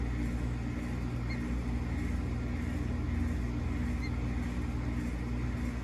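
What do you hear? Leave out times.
A steady low mechanical hum, with two brief higher notes early on and faint short high chirps scattered throughout.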